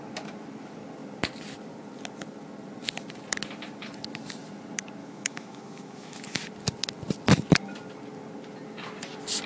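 Scattered clicks and taps of handling, with two loud knocks in quick succession about three-quarters of the way through, over the low steady hum of a Bionaire humidifier running.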